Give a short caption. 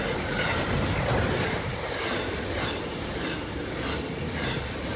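Container freight train wagons rolling past close by: a loud, steady rumble with rapid clickety-clack of the wheels over the rail joints.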